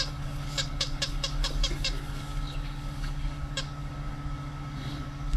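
A small bird chirping over a steady low hum: quick high chirps about four a second for the first two seconds, then a few scattered chirps.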